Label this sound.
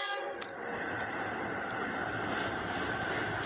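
train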